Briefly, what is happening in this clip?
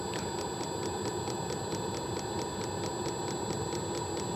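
Diesel air heater starting from cold: fast, even ticking from its fuel metering pump over the steady whir of the combustion-air fan, with no exhaust silencer fitted.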